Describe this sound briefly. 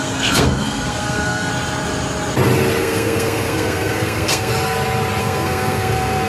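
Workshop noise: a steady machine hum with scattered short metal clicks and clinks as steel brake-shoe assemblies are handled and set on a metal rack. The background changes abruptly several times.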